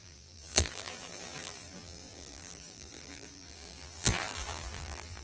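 Two sharp thuds, about three and a half seconds apart, as a bundle of harvested rice stalks is beaten against a stone to thresh out the grain, each followed by a brief rustle of straw and scattering grain.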